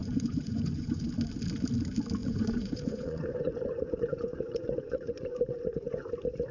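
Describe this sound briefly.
Underwater sound picked up through a dive camera's housing: a scuba diver's exhaled bubbles rushing and gurgling over a steady low hum.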